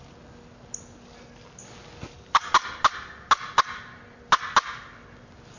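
A turkey call cutting: seven sharp, loud clucks in a quick, uneven run about two and a half seconds in, used to try to draw a gobble from a tom.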